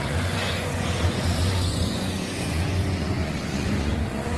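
Engines of several demolition derby cars running loudly together, a continuous low engine drone with no break.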